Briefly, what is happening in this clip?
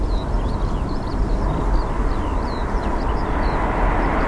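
BMW 2 Series Convertible driving past with a steady rush of road noise.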